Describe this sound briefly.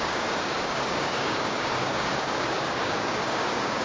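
Torrential rain pouring down on paved ground and water: a dense, steady hiss of a heavy downpour.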